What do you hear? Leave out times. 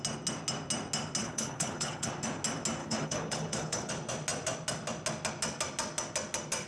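A hammer striking a steel drift rod held against the rusted pivot bolt of a pair of pruning shears clamped in a vise, driving the bolt out to take the shears apart.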